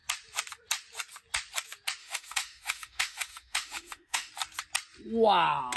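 Toy shotgun fired again and again: a rapid, irregular string of sharp cracks, about five or six a second, that stops about four and a half seconds in.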